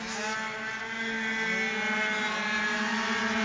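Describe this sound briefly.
Several tuned two-stroke racing scooter engines running hard at high revs, their whines overlapping.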